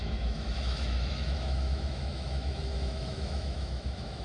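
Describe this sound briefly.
Pair of diesel road-switcher locomotives running as they roll slowly away along the track.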